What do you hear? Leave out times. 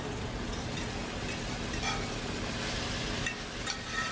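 Browned ground beef and pork sizzling as a metal spoon scrapes it out of a skillet into a hot pot, with scattered clicks and scrapes of the spoon against the pans.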